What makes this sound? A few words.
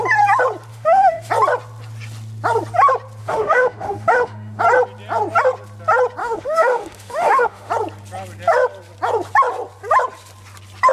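dog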